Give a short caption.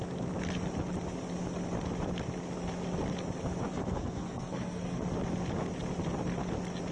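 Outboard engine of a 3D Tender Nividic rigid inflatable boat running steadily at about 34 mph, with wind buffeting the microphone. The hull slaps the small waves in short, irregular knocks.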